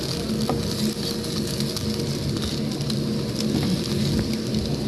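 Slices of meat loaf and beaten egg sizzling in a nonstick frying pan, with a wooden spatula scraping and tapping against the pan now and then.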